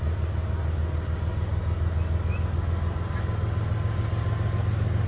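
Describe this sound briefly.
Norfolk Southern freight's diesel locomotives pulling away after a stop, a steady low engine rumble.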